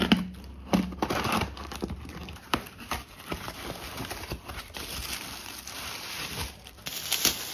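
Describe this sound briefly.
Packaging handled by hand.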